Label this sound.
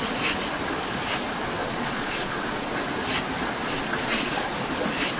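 crochet hook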